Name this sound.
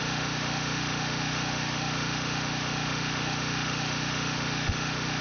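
generator engine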